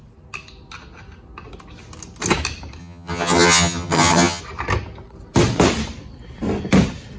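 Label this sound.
transmission pump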